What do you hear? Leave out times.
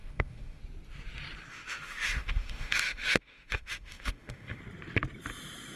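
Underwater sound heard through a GoPro's housing: scattered clicks and knocks and rough bubbling noise.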